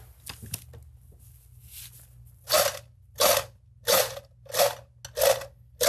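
Six sharp rattling clacks from a tin can full of pens and pencils, roughly one every two-thirds of a second, starting about two and a half seconds in.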